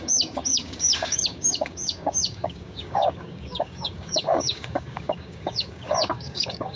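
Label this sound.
chicks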